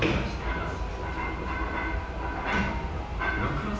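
Steady low background rumble with faint distant voices talking, and a few brief soft knocks.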